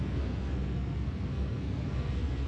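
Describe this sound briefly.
Harbour ferry underway: a steady low rumble of its engines and propeller wash under the churning wake, with wind buffeting the microphone on the open stern deck.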